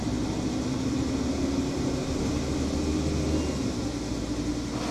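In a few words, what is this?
bus engine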